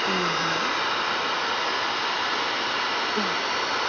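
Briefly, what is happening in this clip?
Handheld hair dryer running steadily, a constant rush of air with a faint whine, blowing hot air onto wax crayons to melt them down a sheet of paper.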